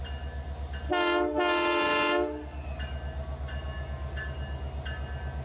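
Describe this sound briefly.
Diesel locomotive passing close by, its engine running with a steady low throb.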